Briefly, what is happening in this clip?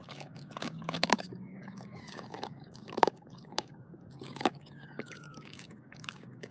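A dog chewing a raw turkey neck, crunching through the bone in irregular bites, with several sharper, louder cracks among the softer crunches.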